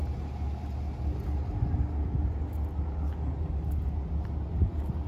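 Steady low rumble of a 2020 Chevrolet Silverado's 5.3-litre V8 idling.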